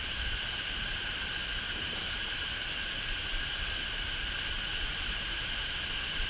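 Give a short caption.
A steady, unbroken drone of insects at two pitches, with low wind rumble on the microphone underneath.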